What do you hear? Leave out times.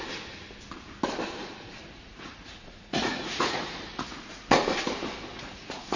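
Tennis ball hit back and forth in a rally on an indoor court.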